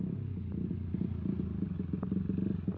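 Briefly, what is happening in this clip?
A small motorcycle engine running as the bike is ridden closer.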